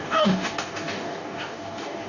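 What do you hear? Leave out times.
Bull terrier puppies shifting in their bedding.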